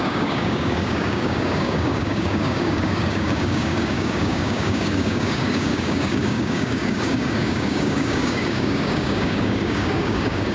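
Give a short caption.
Freight train of tank cars rolling past with steady wheel-on-rail clatter. Its rear SD70ACe distributed-power locomotives go by with a low engine hum.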